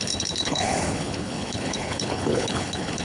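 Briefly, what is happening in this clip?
Spinning reel being wound in against a hooked fish.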